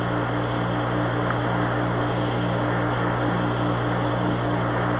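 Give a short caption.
Hiss and steady low hum of the Apollo 11 air-to-ground radio downlink from the lunar surface, with faint evenly pulsing tones underneath and a couple of small clicks.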